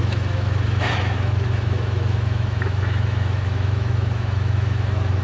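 Steady low mechanical hum with a fast, even pulse, and a brief hiss about a second in.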